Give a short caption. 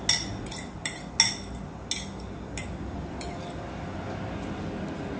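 A fork clinking and scraping against a bowl in a quick irregular run of sharp clicks as a thick mixture is scraped out.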